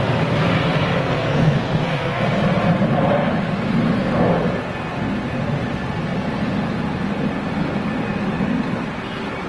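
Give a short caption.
Loud jet noise from an F-4E Phantom II's twin General Electric J79 turbojets as the jet passes overhead under power on a go-around and climbs away.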